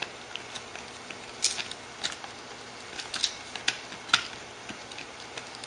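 Shiba Inu puppy gnawing a knotted rawhide bone: irregular small clicks and crunches of teeth on rawhide, a few louder ones in the middle.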